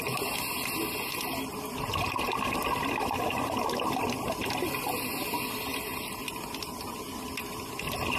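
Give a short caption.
Underwater ambience picked up through a camera housing.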